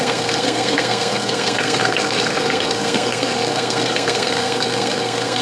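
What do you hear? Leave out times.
Heavy rain falling steadily, with scattered close drops ticking and a steady low hum underneath.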